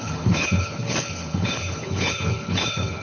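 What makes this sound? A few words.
drums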